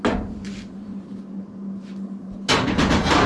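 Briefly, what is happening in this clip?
A bent steel ash rake knocking and scraping against the wood stove's steel ash-door opening as it is worked and pulled out.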